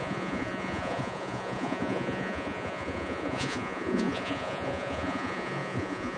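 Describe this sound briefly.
Upright vacuum cleaner running steadily as it is pushed back and forth over a rug and floor mat, with a few knocks as it bumps along.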